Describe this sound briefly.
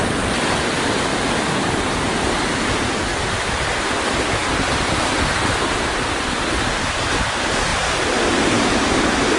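Ocean surf breaking and washing over rocky ledges.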